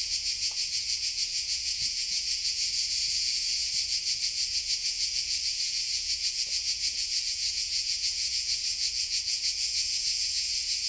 Marangunićevo šetalište, Split, Croatie - Crickets in Split
Crickets in Split, Croatia, Zoom H6
Splitsko-dalmatinska županija, Hrvatska, 24 July